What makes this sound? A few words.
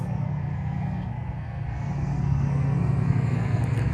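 engine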